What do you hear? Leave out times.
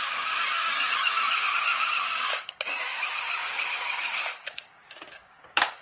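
Flytec amphibious RC stunt car's small electric drive motors and gearing whirring steadily.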